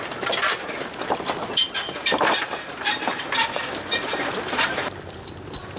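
A bicycle being wheeled across a wooden plank footbridge: irregular clicks, knocks and rattles from the bike and footsteps on the boards, dying down about five seconds in.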